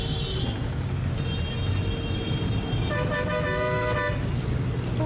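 Road traffic with engines rumbling and vehicle horns honking: a short horn at the start, a fainter one in the middle, and the loudest blast lasting about a second from about three seconds in.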